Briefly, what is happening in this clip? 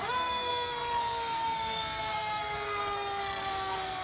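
Fire tanker's siren.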